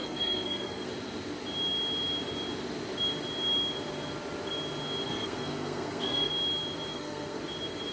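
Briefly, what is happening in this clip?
Cable-factory production machinery running with a steady mechanical din.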